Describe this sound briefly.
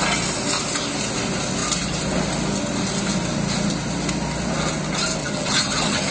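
Hydraulic excavator's diesel engine running steadily under load while its pulverizer attachment crushes a masonry wall, with scattered cracks and crunches of breaking concrete and brick several times.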